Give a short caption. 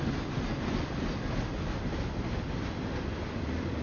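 CSX double-stack container train's well cars rolling past, a steady rumble and clatter of steel wheels on the rails.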